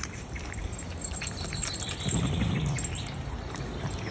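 Puppy eating raw mince from a stainless steel bowl: faint, scattered small wet clicks and smacks of chewing and licking.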